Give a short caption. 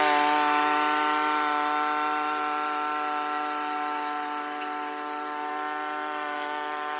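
Honda self-propelled walk-behind lawn mower running steadily while cutting grass.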